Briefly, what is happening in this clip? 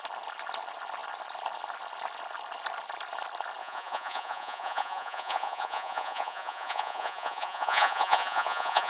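Computer mouse clicks over room hiss, played back sped up.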